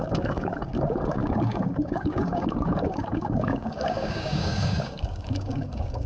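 Scuba regulator breathing heard underwater: a long rush of exhaled bubbles gurgling and crackling, then a brief steady hiss of an inhaled breath about four seconds in, and bubbling again near the end.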